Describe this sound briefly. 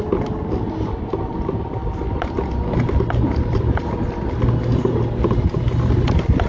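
Mobility scooter's electric drive motor whining steadily.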